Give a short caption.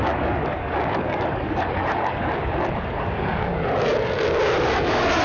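F-16 fighter jet engine running throughout the demonstration flying.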